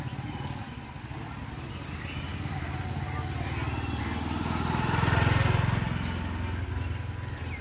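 A motorcycle passes close by, its engine hum growing louder to a peak about five and a half seconds in and then fading away.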